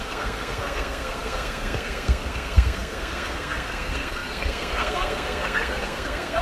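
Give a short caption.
Indistinct voices of people talking over a low, steady rumble.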